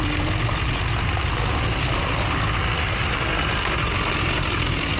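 A 2016 Nissan Navara's 2.3-litre four-cylinder diesel engine running steadily: a constant low rumble with rushing noise over it.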